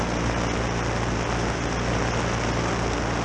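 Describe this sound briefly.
A Half-VW two-cylinder opposed aircraft engine and its propeller running steadily in flight, heard close up together with a rush of air.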